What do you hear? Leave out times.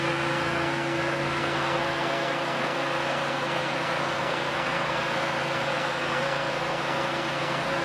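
An engine running steadily at a constant speed: a continuous hum with several fixed pitches.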